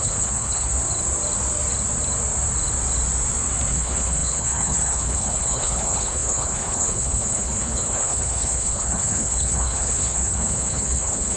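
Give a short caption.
A steady, high-pitched chorus of summer insects, unbroken throughout.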